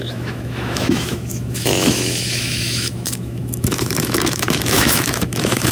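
Rustling and crinkling handling noise close to the microphone, growing dense and crackly from about three and a half seconds in, over a steady low hum, with one sharp click about half a second in.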